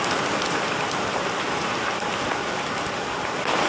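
Wood campfire burning: a faint steady hiss with scattered small crackles, and one sharper pop shortly before the end.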